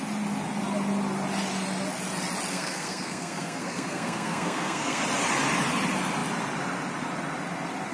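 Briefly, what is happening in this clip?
Road traffic going by: cars and heavier vehicles passing in swells.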